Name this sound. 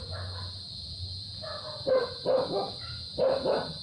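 dog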